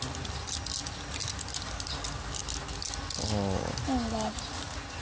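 Light, irregular crackling clicks of paper snack wrappers being handled as children eat, over a low steady hum, with a short spoken 'ừ' midway.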